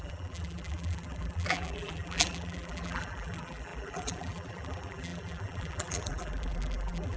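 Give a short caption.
Metal clinks and knocks of hand tools on a pillar drill's chuck as a tap is fitted and tightened in it with a wrench, scattered irregularly over a steady low hum.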